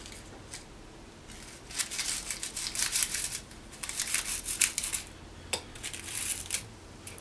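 Rolling paper rustling and scraping against a stainless steel cigarette roller as fingers tuck it in behind the tobacco, in several short, soft scratchy bouts.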